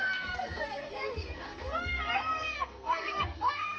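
A group of children shouting and squealing excitedly over one another, high-pitched voices rising and falling, with adult voices mixed in.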